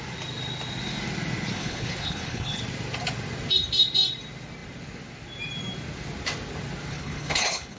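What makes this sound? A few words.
street traffic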